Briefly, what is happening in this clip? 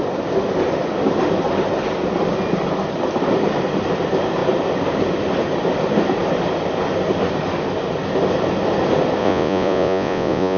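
Excursion train car rolling along the track at speed, heard from on board: a steady rumble of wheels on rail.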